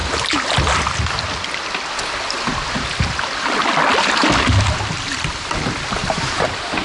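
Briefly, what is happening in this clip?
Canoe paddling on a small river: paddle strokes dipping and pulling through the water.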